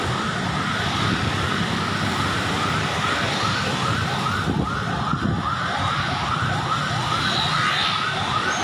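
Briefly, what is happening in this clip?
Emergency vehicle siren in slow traffic.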